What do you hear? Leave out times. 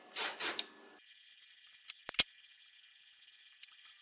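Small metal parts and tools handled at a MIG welding torch while its contact tip, welded to the wire, is swapped for a new one.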